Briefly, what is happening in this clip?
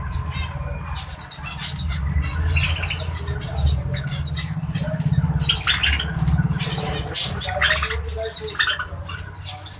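A flock of budgerigars chirping softly while pecking at seed and greens, with many small scattered clicks and a low rumble underneath.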